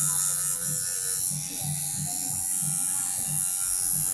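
Electric tattoo machine buzzing, steady at first, then pulsing unevenly from about one and a half seconds in.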